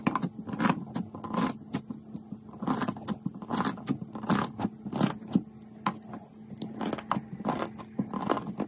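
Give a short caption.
Slime being squished, stretched and pressed by hand: dense crackling with sticky popping clicks.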